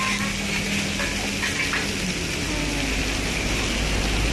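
Meat sizzling on a hot flat-top griddle, a steady hiss, with a few light clicks of metal utensils in the first two seconds. A low rumble comes in about halfway through.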